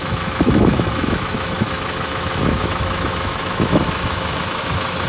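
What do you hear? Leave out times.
ARBOS P5115 tractor's Kohler diesel engine idling steadily.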